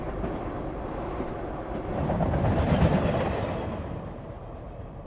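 Passenger train running on the rails with a rumble and wheel clatter that swells to its loudest about two and a half to three and a half seconds in, then fades as it goes by.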